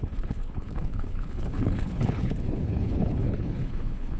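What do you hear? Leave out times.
Downhill mountain bike ridden fast over a rocky dirt trail: tyres running over dirt and stones, the bike knocking and rattling over bumps, with wind buffeting the camera microphone.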